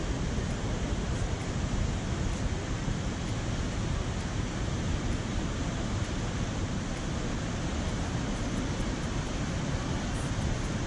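Iguazu Falls: a massive volume of water pouring over the cliffs, heard as a loud, steady, dense rush with no let-up.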